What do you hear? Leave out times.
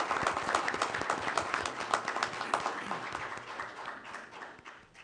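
Applause.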